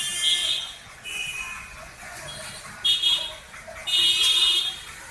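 Street traffic: a steady low rumble with about five short, high-pitched vehicle horn toots, the longest about four seconds in.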